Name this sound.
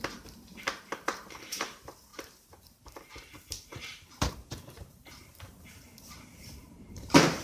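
screwdriver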